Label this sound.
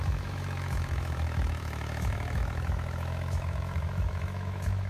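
tractor engine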